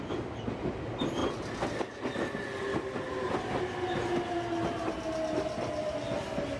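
Meitetsu electric train running past a platform, its wheels clicking over rail joints, with a motor whine that falls steadily in pitch.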